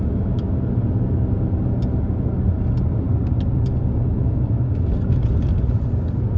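Alfa Romeo car being driven, heard from inside: a steady low rumble of engine and road noise.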